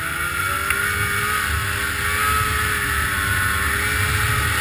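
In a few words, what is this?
snowmobile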